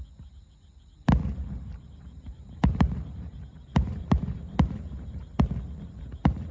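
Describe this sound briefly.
Aerial firework shells bursting.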